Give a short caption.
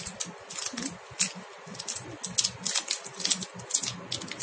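Crinkly plastic sweet wrapper being twisted and pulled open by hand: a steady run of sharp, irregular crackles.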